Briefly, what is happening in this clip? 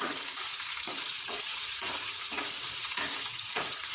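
Oil sizzling in a nonstick kadai as a tempering of peanuts, chana and urad dal, mustard seeds, green chillies, curry leaves and dried red chillies fries. A metal spatula stirs it, scraping the pan in frequent clicks.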